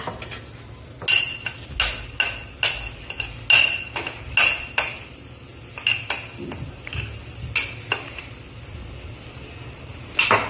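Metal spoon clinking against a glass bowl while stirring chocolate cookie dough: irregular taps, several with a brief ring.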